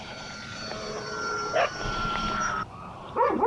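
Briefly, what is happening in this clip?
A dog barks over and over in quick runs of short barks.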